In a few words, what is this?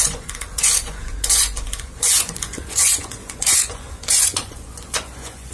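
ratchet wrench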